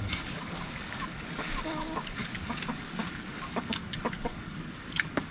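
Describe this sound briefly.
Chickens clucking, in short calls scattered throughout.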